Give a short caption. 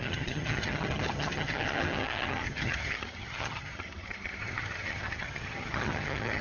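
Trek Fuel EX 7 full-suspension mountain bike descending rocky singletrack: tyres rolling over dirt and rocks with frequent clatters and knocks from the bike, over a steady rumble of wind and rolling noise.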